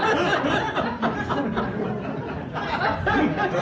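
An audience laughing and chuckling, with many voices overlapping.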